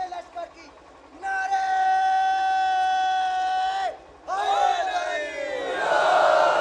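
A man's long, steady held shout of a slogan, answered about three seconds later by a crowd of men shouting back together in unison, their voices falling in pitch: a call-and-response religious slogan.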